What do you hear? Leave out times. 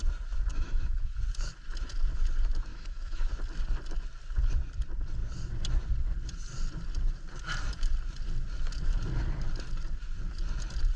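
Mountain bike descending a rough trail, heard from a GoPro on the ride: steady rushing wind and tyre noise, dotted with frequent small knocks and rattles from the bike.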